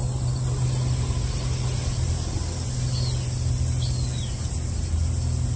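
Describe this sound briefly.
Outdoor ambience: a steady low hum under a steady high hiss.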